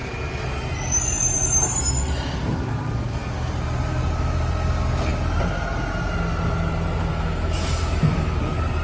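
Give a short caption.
CNG-fuelled Mack garbage truck with a Labrie automated side loader, its engine running in a low, steady rumble as it moves up and pulls in beside the curbside bins.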